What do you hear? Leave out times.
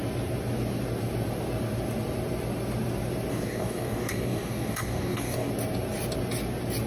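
Hand ratchet clicking in quick runs of strokes as it turns an engine bolt, over a steady low hum.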